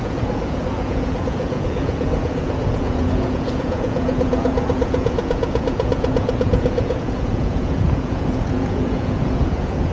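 City street traffic noise with a steady hum. A pedestrian crossing signal gives its rapid walk-phase ticking from about three and a half seconds in, stopping about six and a half seconds in.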